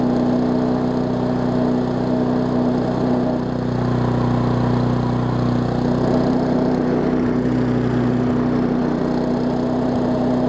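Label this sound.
lawn mower engine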